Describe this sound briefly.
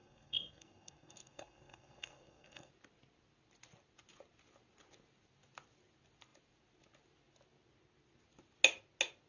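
Cake batter being scraped out of a glass mixing bowl into a metal baking tray.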